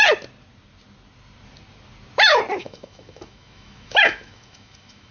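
A dog giving three short, high play barks a second or two apart, each one falling in pitch.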